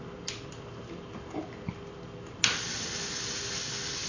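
A few light clicks of plastic Lego Technic parts being handled, then a sharp click about two-thirds of the way in as the model's small electric motor switches on and runs with a steady high whir.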